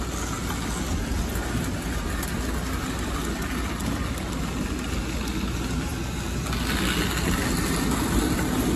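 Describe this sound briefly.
Lionel O gauge toy trains rolling on three-rail tinplate track: a steady rumble of wheels and electric motors.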